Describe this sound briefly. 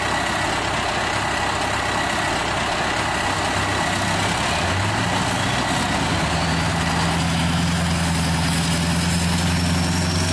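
Diesel truck engine sound from a radio-controlled Scania tractor unit hauling a lowboy trailer. It idles, rises as the rig pulls away and eases back down, with a faint high whine from the drive rising and falling along with it, over a steady hiss.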